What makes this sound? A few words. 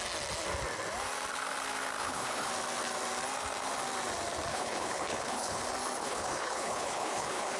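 chainsaw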